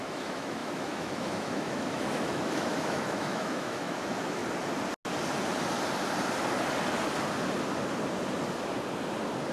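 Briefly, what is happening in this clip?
Ocean surf breaking and washing in, a steady rush of waves.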